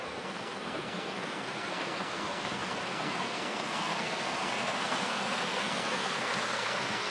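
Small rocky creek rippling and splashing over little cascades, a steady rush of water that grows a little louder over the first few seconds.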